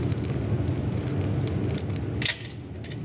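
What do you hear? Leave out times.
Metal clinks and taps of a hex tool, screws and loose parts as the mechanical governor housing is unbolted from a PE inline diesel injection pump, over a steady low hum.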